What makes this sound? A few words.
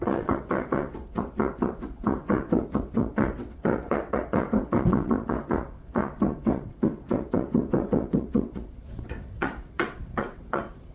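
knife chopping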